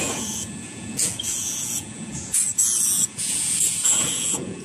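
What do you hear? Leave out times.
Toilet paper and kitchen towel machine slowing down.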